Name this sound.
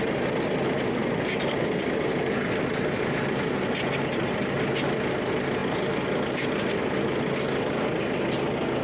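engine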